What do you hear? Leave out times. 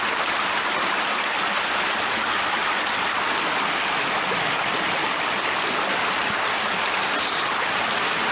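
Steady rushing of a small creek.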